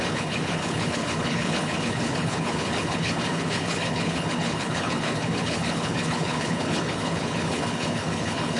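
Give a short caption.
Diesel locomotive engine running steadily, heard from inside the cab.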